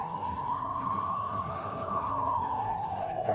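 A vehicle siren wailing slowly: its pitch climbs for about two seconds to a peak, then falls away over the next two seconds.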